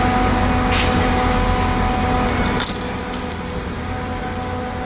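Steady machine hum with a faint click about a second in and a short rattling clatter on the plastic slatted pen about halfway through, as the whippet puppy moves about on it.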